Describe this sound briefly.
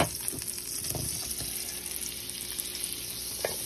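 Butter melting and sizzling in a hot ridged grill pan, a steady frying hiss, with occasional sharp knocks as the block of butter is moved about the pan.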